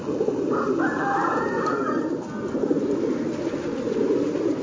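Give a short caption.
Many domestic pigeons cooing together in a continuous, low, overlapping chorus.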